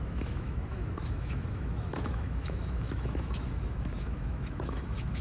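Tennis rally on a hard court: short, sharp pops of the ball struck by rackets and bouncing off the court, about ten of them at irregular spacing, the strongest about three seconds in, over a steady low rumble.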